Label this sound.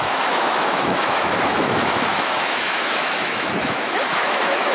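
ocean waves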